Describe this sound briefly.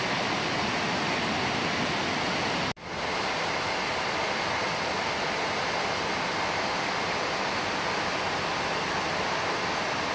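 Steady cabin noise of a Boeing 747-8 in cruise, heard inside the cabin: a dense, even rush of airflow and engines with faint steady hum tones, broken by three brief dropouts.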